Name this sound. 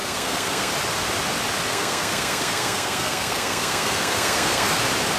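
rain and river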